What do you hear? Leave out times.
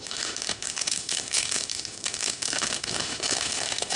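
Foil wrapper of a baseball card pack crinkling as it is torn open and pulled off the cards, a rapid dense crackle throughout.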